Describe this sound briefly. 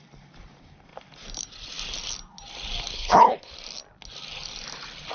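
Spinning reel being cranked.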